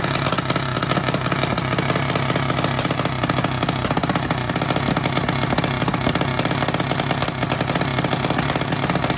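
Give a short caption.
Methanol-fuelled racing mini bike engine running loud and fast while held at the drag-strip start line, its clutch not engaging.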